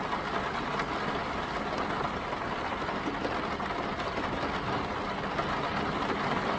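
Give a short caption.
Steady rain mixed with city street traffic, with vehicle engines idling, an even wash of noise with no single event standing out.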